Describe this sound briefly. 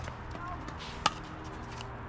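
Pickleball rally.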